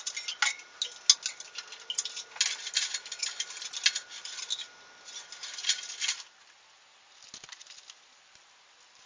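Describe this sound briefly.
Loose automotive wiring-harness wires and their connectors rustling and clicking as a bundle is handled and sorted.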